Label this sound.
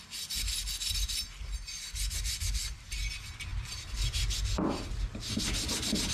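drill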